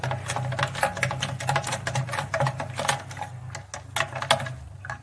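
A metal spoon stirring an iced drink in a glass jar, clinking rapidly and repeatedly against the glass, over a steady low hum.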